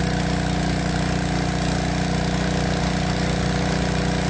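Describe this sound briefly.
Engine of a portable foam firefighting pump running steadily.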